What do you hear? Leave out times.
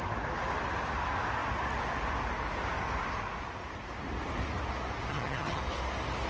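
Jet airliner engines running on the ground, a steady distant roar.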